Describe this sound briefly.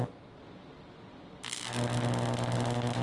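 High-voltage arc from two microwave oven transformers with secondaries in series, about 4000 volts, buzzing with a mains hum and crackle.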